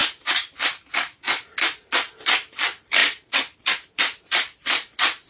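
Pepper shaker shaken over fish fillets in quick, even strokes, about three a second, each stroke a short rattle of ground pepper.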